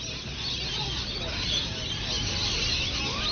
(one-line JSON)
{"title": "Brunswick Heads, NSW, Australia. Rainbow Lorikeets in a local park.", "date": "2010-02-12 17:30:00", "description": "A deafening flock of Rainbow Lorikeets drink nectar from flowering eucalyptus trees in a local park by the beach. Sounds of children and traffic can be heard, showing how human activity and wildlife exist side-by-side.", "latitude": "-28.54", "longitude": "153.55", "altitude": "6", "timezone": "Australia/NSW"}